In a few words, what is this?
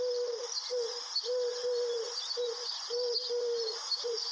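dove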